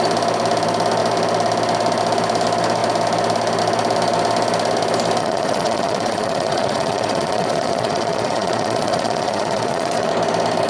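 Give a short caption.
Home-movie film projector running steadily, a mechanical whirr and clatter from its motor and film advance.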